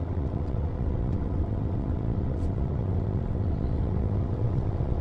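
Big rig's diesel engine running steadily while driving, with tyre and road noise, heard from inside the cab.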